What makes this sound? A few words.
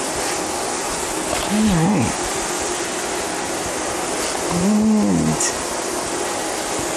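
human voice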